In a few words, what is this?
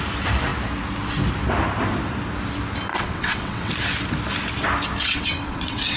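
hand tool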